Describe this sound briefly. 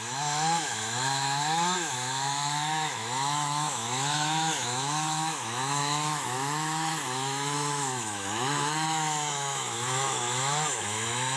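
Small chainsaw cutting into the trunk of a large albizia tree. The engine holds a steady high note, and its pitch sags as the chain bites and picks back up again and again.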